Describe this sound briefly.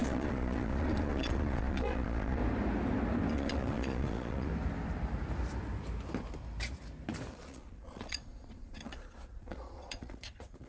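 A motor vehicle's steady running rumble with scattered clicks and rattles.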